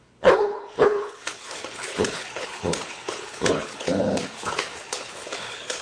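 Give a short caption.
Basset hound barking.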